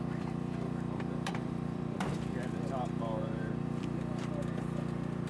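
Engine of a hydraulic rescue tool's power unit running steadily, with a few sharp metallic clicks and knocks from the tool working on a car door: one about one and a half seconds in, a louder one just after two seconds, and two close together near the end.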